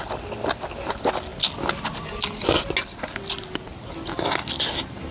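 Close-miked eating: a man slurping noodles and chewing, with several sharp clicks and smacks, then biting into a grilled prawn near the end. Insects chirr steadily in the background.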